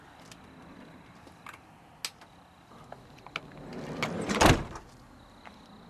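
Sliding side door of a Ram ProMaster cargo van pulled shut: a rolling sound along its track builds for under a second and ends in a loud slam just past the middle. A few light clicks and knocks come before it.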